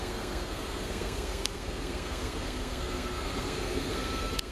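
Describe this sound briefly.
Approaching CSX freight train led by GE AC4400CW diesel locomotives: a steady rumble of engines and wheels on the rails, growing slowly louder.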